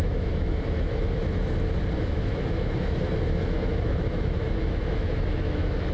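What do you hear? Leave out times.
A loud, steady low rumble.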